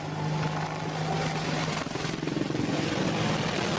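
Helicopter flying close by: loud, steady rotor and engine noise with a low hum underneath.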